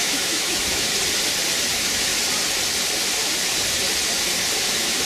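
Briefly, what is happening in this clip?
A steady, even hiss of outdoor background noise.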